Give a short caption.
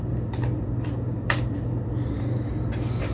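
Light, scattered clicks and taps of a 2.5-inch SSD and a plastic laptop drive caddy being handled and fitted together.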